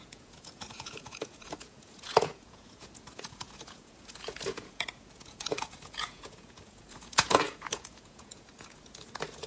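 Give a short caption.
A utility-knife blade carves chunks off a bar of dry, crumbly soap, making crisp scraping and crackling cuts at irregular intervals. Flakes crumble away with each stroke.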